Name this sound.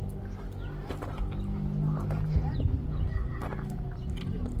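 goat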